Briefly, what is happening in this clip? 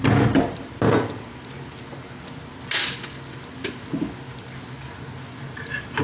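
Kitchen clatter of pots, dishes or utensils: a few sharp knocks and clinks.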